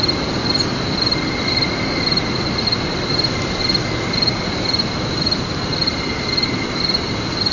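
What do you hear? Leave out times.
Forest ambience: a steady chorus of insects.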